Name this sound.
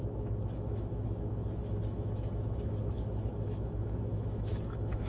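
paper rubbing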